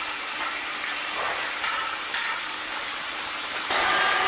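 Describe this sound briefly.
Sawmill machinery running.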